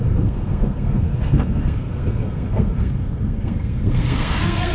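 A steady low rumble with a few small knocks as the drone is handled on the deck. About four seconds in, a small camera drone's propellers spin up for takeoff: a loud hissing whine whose pitch wavers.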